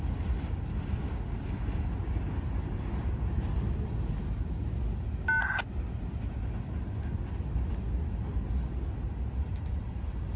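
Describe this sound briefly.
Long CSX freight train rolling past, a steady low rumble of wheels on rail.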